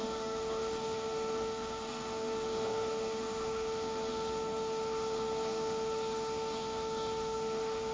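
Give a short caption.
Vacuum cleaner running with a steady whine, its hose nozzle worked over foam air-filter pads.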